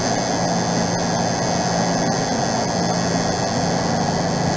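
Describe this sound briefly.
Electric tattoo machine buzzing steadily, a low hum that dips briefly now and then as the needle works along the stencil.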